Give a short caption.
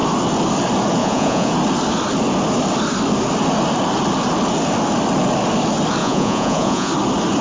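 Propane burners of a rotating mesh-drum chile roaster running with a steady loud roar.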